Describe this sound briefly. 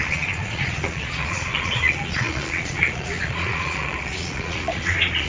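Small birds chirping in short, scattered calls, over a steady high-pitched tone and a low steady hum.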